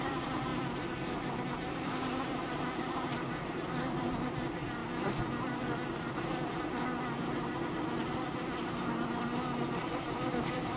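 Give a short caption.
Honey bees buzzing at their hive.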